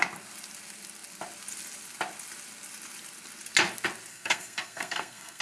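Omelette eggs sizzling in a frying pan over a high gas flame, with a wooden spatula scraping and pushing at the eggs in short strokes: a few spaced strokes, then a quick run of them in the last two seconds.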